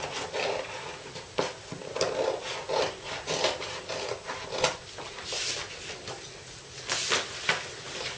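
Scissors cutting through a large sheet of paper pattern, an irregular string of snips and scraping strokes with the paper rubbing and crinkling. Two longer, louder strokes come about five and a half and seven seconds in.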